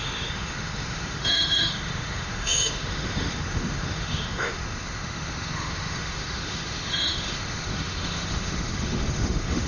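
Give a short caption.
Road traffic over a steady low rumble.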